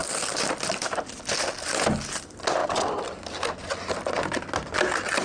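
Clear plastic shrink-wrap crinkling and a cardboard trading-card box being handled and tipped open: a dense, irregular run of crackles, taps and scrapes.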